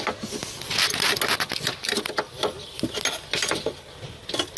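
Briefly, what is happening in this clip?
Steel combination spanner clicking and clinking on the bolts and surrounding metal as the bolts holding the car's wiper motor are undone: scattered sharp metal clicks and knocks.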